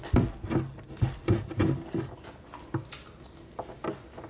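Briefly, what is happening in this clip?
Fingertips scraping and rubbing across a wooden tray, picking up the last grains of rice, with close-up chewing. The sound comes as many short, irregular scrapes and clicks.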